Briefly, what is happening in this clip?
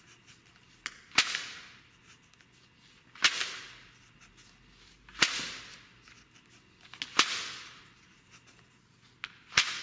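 Magazine pages being turned one at a time by hand.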